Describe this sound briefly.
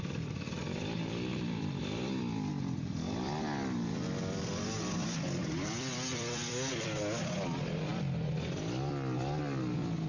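Off-road trail motorcycle engines revving over and over, the pitch climbing and dropping in quick blips.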